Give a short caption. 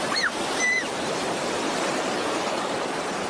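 Shallow sea surf washing in, a steady rush of breaking waves.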